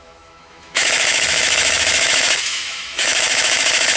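Electric airsoft M4 rifle (D.E. Armory M906A, metal gearbox) firing on full auto in two rapid bursts. The first starts about a second in and lasts about a second and a half; the second starts near three seconds and runs on.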